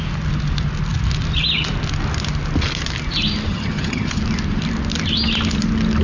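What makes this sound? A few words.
bird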